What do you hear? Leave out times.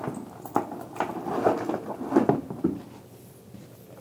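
Handbags being handled.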